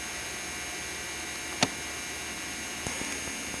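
Steady hiss with a faint hum, the noise floor of a 1990s camcorder tape recording, broken by one sharp click a little under two seconds in and a fainter one near three seconds.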